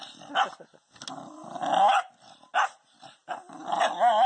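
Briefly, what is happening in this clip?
A dog growling.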